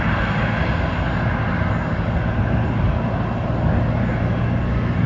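Steady distant hum and rumble of aircraft and ground machinery on an airport apron, with wind on the microphone.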